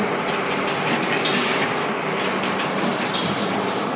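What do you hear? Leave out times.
Rotary premade-pouch packing machine running: a steady mechanical clatter over a constant hum, with repeated sharp clicks as the turntable and grippers cycle.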